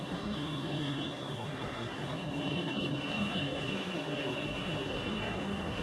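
Steady rumbling noise with several high, drawn-out squealing tones that slide slightly lower over a few seconds.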